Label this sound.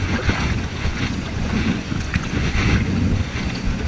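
kayak paddle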